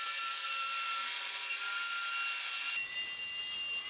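Hand-held electric router running at high speed, its bit routing a tenon in hard reclaimed Australian hardwood: a steady high-pitched motor whine over the hiss of cutting. About three seconds in the sound changes abruptly to a quieter, steadier whine.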